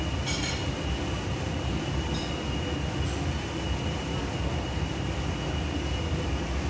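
Kitchen range-hood extractor fan running with a steady low whir and a thin high whine, with a few light clinks.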